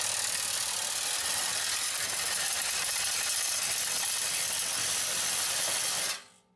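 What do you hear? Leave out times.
Milwaukee M18 Fuel Sawzall reciprocating saw with a metal-cutting blade cutting through thick sheet metal held in a bench vise.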